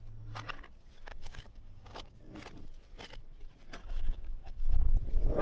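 Handling noise played in reverse: rustling, scraping and scattered clicks as the phone's microphone brushes against clothing, with a loud low rumble from about four and a half seconds in.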